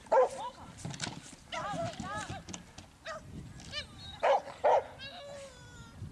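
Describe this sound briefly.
A dog barking during an agility run.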